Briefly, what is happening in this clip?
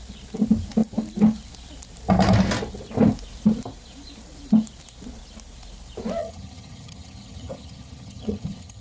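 Silicone spatula stirring and scraping chopped onion, garlic and sliced mushrooms around a nonstick frying pan, in short irregular knocks over a light sizzle.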